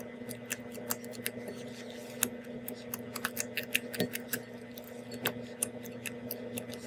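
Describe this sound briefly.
Homemade glue-and-baking-soda slime being kneaded and poked by hand in a bowl, giving many irregular sticky clicks and pops. A steady low hum runs underneath.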